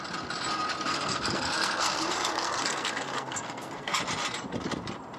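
Engine noise that swells and then eases off, with a few light clicks near the end.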